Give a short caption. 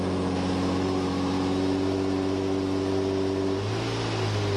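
Nissan 350Z's 3.5-litre V6 running at a steady idle.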